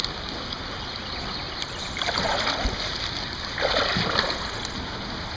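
Water sloshing and splashing around a person's legs as he wades in waders through a shallow creek, with two louder splashing surges, about two and three and a half seconds in.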